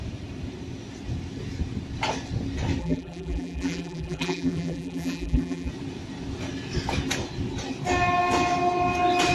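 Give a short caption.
Passenger coaches of a departing train rolling past at low speed.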